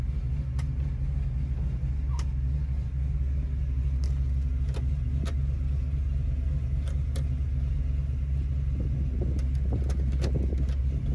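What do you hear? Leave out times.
Ford Boss 302 V8 idling steadily, heard from inside the car's cabin, with a few light clicks over it.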